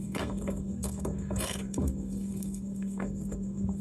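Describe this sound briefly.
Costume jewelry clinking and rattling as pieces are handled.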